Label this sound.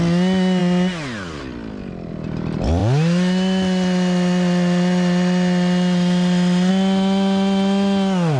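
chainsaw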